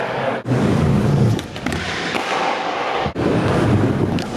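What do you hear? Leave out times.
Skateboard wheels rolling on smooth concrete, with sharp clacks from the board's tail pops and landings. The sound cuts off abruptly and restarts several times, as one short clip follows another.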